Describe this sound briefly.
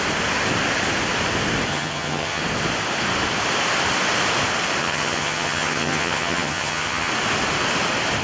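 Strong ocean surf breaking and washing onto the shore: a continuous rushing hiss that slowly swells and eases.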